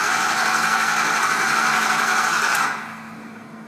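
Ford 6.0L Power Stroke V8 diesel cranking steadily on its starter without firing, stopping abruptly about three seconds in. This is the crank no-start with injection control pressure (ICP) too low to fire.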